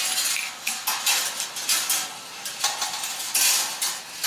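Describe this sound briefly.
Balls rolling along the steel-wire tracks of a kinetic rolling-ball sculpture, a continuous metallic rattle full of clicks and clinks as they run the rails and strike metal parts.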